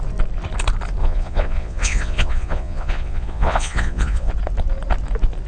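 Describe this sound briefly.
Close-miked biting and chewing of a dark, rice-filled sausage: a steady run of wet mouth sounds and small sticky clicks.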